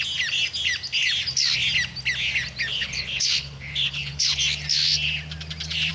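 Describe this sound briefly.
A flock of wild birds chirping and calling together from the trees.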